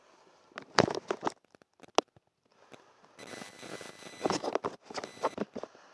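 Handling noise from a handheld phone camera being moved around: irregular clicks, knocks and rubbing, in a short cluster about half a second in, a single sharp click a little after, and a longer stretch in the second half.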